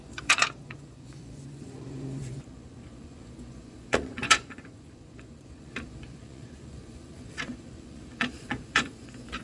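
Sharp metallic clinks and knocks of steel brake shoes and their return spring being handled and seated against a truck's brake hardware, the loudest a pair of knocks about four seconds in. A low steady hum runs under the first few seconds and stops about two and a half seconds in.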